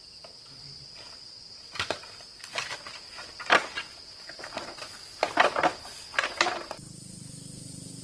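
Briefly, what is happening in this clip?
Insects buzzing steadily in a high, even drone.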